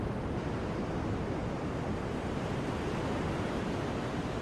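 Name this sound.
noise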